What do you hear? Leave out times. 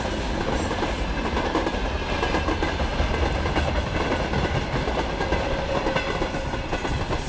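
Freight train wagons (covered hoppers, tank cars and boxcars) rolling past close by: a loud, steady rumble with the wheels clattering over the rail joints.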